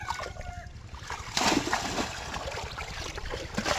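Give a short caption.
Shallow water splashing and sloshing in several bursts as a bamboo polo fish trap is thrust down into it and a hand gropes inside for fish.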